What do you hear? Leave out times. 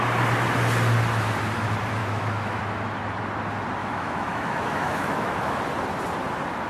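City road traffic noise.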